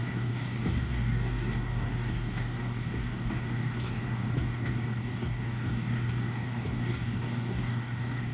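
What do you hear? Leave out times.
Steady low hum with a thin high whine, from a range hood fan running over the stove, on top of the hiss of shrimp frying in a pan. Small clicks of a utensil against the pan come now and then.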